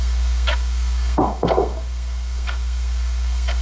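Clock ticking once a second in a quiet room over a low steady hum. About one and a half seconds in, two brief louder sounds fall in pitch, a sudden disturbance in the stillness.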